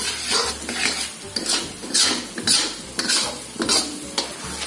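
Metal spatula scraping and stirring a thick chili paste around a steel wok, about two strokes a second, over a soft sizzle of the paste frying in oil. The oil is separating out of the paste, the sign that the spice paste is nearly cooked.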